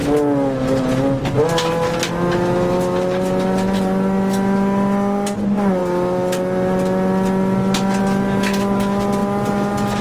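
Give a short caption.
Rally car's engine heard from inside the cabin at full effort on a gravel stage. Its pitch climbs through the revs and drops sharply at each gear change, several times over. Gravel road noise and scattered ticks and clatters run underneath.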